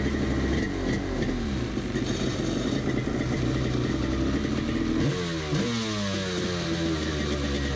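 Jet ski engine running while a hose flushes fresh water through it to rinse out the salt, with the revs rising about five and a half seconds in and then falling back.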